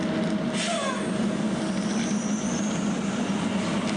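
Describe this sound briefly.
Translohr rubber-tyred tram giving off a steady low electric hum.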